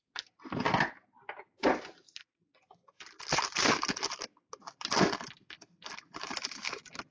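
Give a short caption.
A cardboard hockey-card box being opened and its wrapped card packs handled and torn open.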